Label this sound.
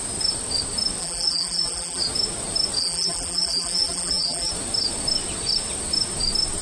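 cricket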